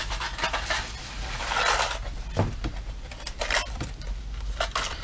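Plastic blister packs of treble hooks being rummaged for and handled: rustling of packaging with scattered light clicks, a louder rustle about two seconds in and a sharp click at the end.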